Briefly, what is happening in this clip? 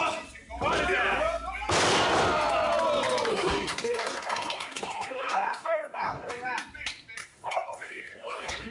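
Wrestlers' bodies hitting the wrestling ring's canvas: sharp knocks and slams several times.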